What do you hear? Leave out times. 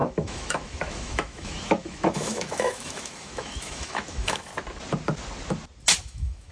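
Irregular knocks and clicks of a plastic basket being set down and opened and items taken out and put down on a wooden table, with one louder knock late on.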